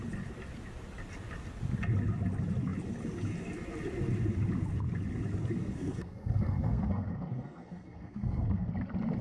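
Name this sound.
bubbles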